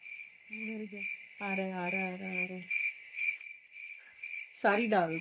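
Cricket chirping, a steady high trill pulsing two or three times a second, used as the comic 'crickets' effect for an awkward silence after something fails to happen. Short low voice sounds come and go over it.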